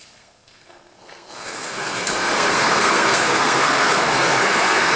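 Water splashing and drumming on a galvanized corrugated steel roof, heard from the roof space directly beneath the sheets. It starts about one and a half seconds in, builds quickly, and holds as a very loud, steady rush like a heavy rainstorm on metal.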